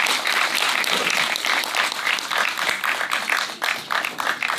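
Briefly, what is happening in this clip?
Applause from an audience.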